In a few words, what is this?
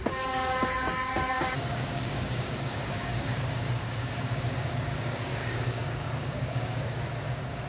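train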